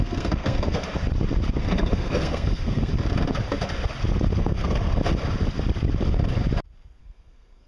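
Boat's outboard motor running under way, with water churning at the propeller and heavy wind buffeting the microphone. The loud noise stops abruptly about six seconds in, leaving only a faint low murmur.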